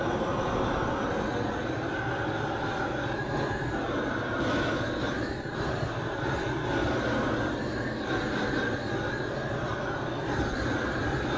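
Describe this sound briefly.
Handheld propane searing torch running: a loud, steady roar of the flame as it sears barbecue-sauced pork.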